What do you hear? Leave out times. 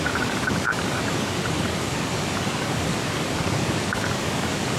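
Steady rushing noise of wind on the camera microphone and tyres rolling over a dirt trail as a gravel bike is ridden.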